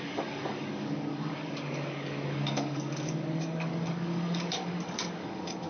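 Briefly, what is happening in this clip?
Scattered light metal clinks and taps from steel parts being handled at a lathe.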